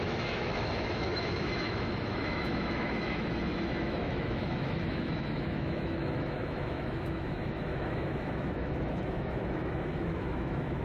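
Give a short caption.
Boeing C-17 Globemaster III's four turbofan engines at takeoff power.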